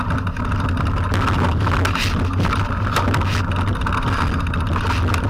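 Loud, steady wind rumble on an action camera's microphone, with many quick knocks and rattles from a Trek X-Caliber 8 mountain bike rolling over a rough gravel trail.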